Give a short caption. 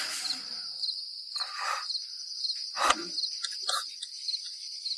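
Crickets chirping steadily in an even, regular pulse.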